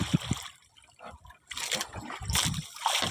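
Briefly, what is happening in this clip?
Water splashing and sloshing in irregular bursts, with some low thumps.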